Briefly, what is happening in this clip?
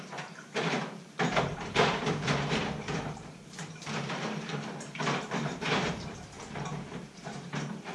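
Dishes being washed by hand in a stainless-steel kitchen sink: water splashes, and dishes and pots knock and clatter as they are scrubbed.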